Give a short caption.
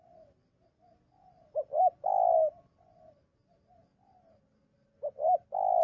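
Spotted dove cooing.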